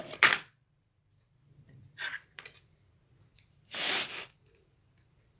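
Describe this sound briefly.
Pot lid being handled on a steel cooking pan.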